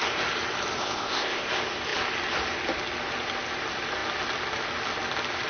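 Rice, chicken and peppers frying in a pan with a steady sizzle as the rice is sautéed and toasted before the broth goes in, with a few light spatula scrapes in the first couple of seconds.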